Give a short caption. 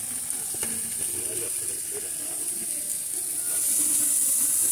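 Meat sizzling on a charcoal grill.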